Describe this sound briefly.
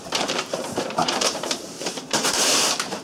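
Cardboard box flaps and paper being handled: irregular rustling and crinkling with small sharp clicks, and a longer rustle late on.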